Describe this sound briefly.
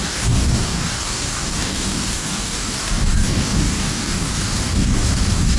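Steady soft rain with thunder rumbling several times.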